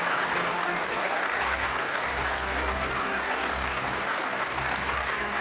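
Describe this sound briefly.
Crowd of recruits applauding, many hands clapping at once, gradually dying down.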